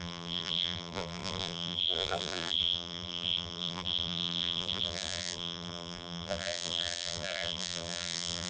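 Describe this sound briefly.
Insects chirping: a repeated pulsing trill over a steady high buzz.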